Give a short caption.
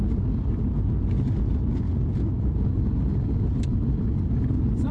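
Loud, steady low rumble of a car driving at road speed, heard from inside the cabin: tyre and engine noise, with occasional faint clicks.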